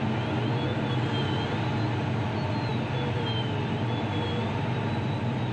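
Steady rush of airflow around the canopy of a Grob 102 Club III glider, heard inside the cockpit, with faint whistling tones that drift up and down in pitch.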